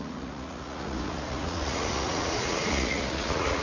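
Road traffic noise, growing louder over the first couple of seconds and then holding steady.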